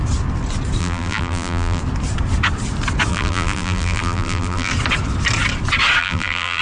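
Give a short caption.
Handling noise from a long carp fishing pole held out over the water: a steady low rumble with scattered clicks and scrapes.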